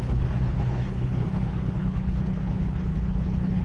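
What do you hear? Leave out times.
Air-cooled flat-four engine of a 1956 Porsche 356A outlaw coupe running under way, heard from inside the cabin over road noise. Its note steps down and back up in pitch several times as the car drives on.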